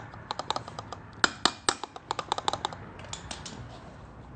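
Hand tools clicking and clinking against metal engine parts during disassembly: a quick, irregular run of sharp clicks for about three and a half seconds, then fading to faint background.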